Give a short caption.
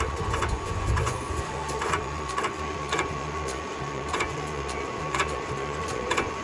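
Vinyl cutting plotter cutting a sheet: its motors hum, shifting pitch in steps as the cutter head and feed roller move, over a steady high tone.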